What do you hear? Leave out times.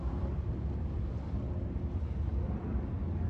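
Steady wind buffeting the microphone: a continuous low rumble with a lighter hiss above it, no distinct events.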